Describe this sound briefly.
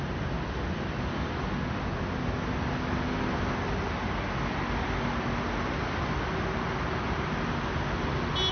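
Steady traffic on a wide multi-lane city road: a dense stream of motorbikes and cars passing, their engines and tyres blending into a constant wash of noise.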